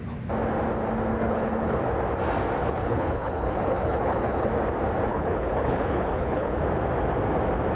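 Refuse bunker grab crane at work, closing on and lifting a load of waste: a steady mechanical rumble that comes in about half a second in, with a faint thin high whine over it.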